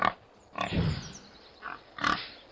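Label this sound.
pig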